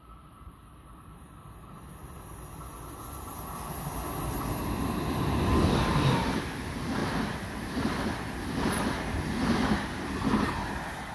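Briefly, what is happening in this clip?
Train approaching and passing close by: a rumble that builds to a loud, regular beat of wheels running over the track.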